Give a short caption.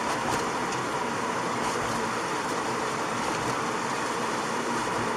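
Steady road and tyre noise of a car driving on a wet road, heard inside the cabin, with a faint steady hum.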